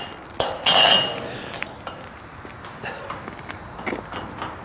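Small steel hardware (washers and flange nuts on the gate-lift bolt) clinking and rattling as it is handled, with a few sharp metallic clicks that ring briefly, the loudest about a second in, then lighter ticks.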